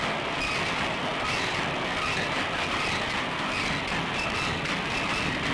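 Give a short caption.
Peanut swing oven roaster running: flour-coated peanuts rattling and sliding in the tray as it swings with a plane-rotary motion, a steady mechanical clatter.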